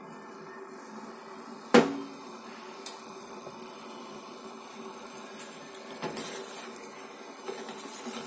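A steel spoon knocks sharply once against a steel saucepan about two seconds in, with a lighter tap a second later, over the steady sound of sugar syrup boiling on a gas burner. The syrup has not yet reached one-string consistency.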